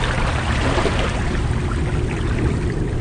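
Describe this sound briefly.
Small sea waves washing onto the shore.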